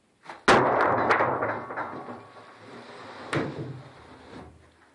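A large sheet of OSB slapping down flat onto a platform of stacked lumber with a loud smack, followed by a rattling clatter that fades over a second or two. A second knock about three and a half seconds in as the sheet is shifted into place.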